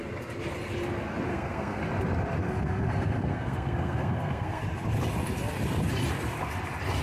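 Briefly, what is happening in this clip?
Horse-drawn carriage rolling along a city street: a dense rumble and rattle from the wheels and carriage body.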